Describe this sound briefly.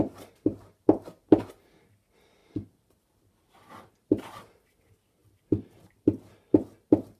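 Hands pressing and patting a glued paper sheet down onto a cutting mat: about a dozen short, soft thumps at irregular intervals.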